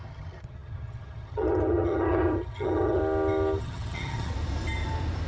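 Diesel locomotive's multi-chime air horn sounding two blasts of about a second each, over the steady low rumble of the train, which starts abruptly under half a second in.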